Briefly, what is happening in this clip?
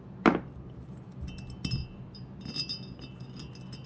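Small machine screws and a thin sheet-metal template clinking against a chainsaw cylinder as the screws are taken out by hand.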